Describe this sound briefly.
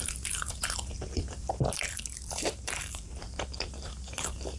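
Close-miked eating: biting into and chewing a piece of puri dipped in curry.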